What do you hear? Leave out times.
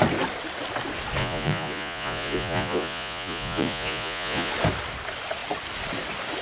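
Choppy water lapping and slapping against a small boat's hull in irregular knocks, with wind buffeting the microphone.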